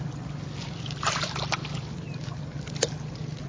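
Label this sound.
water splashing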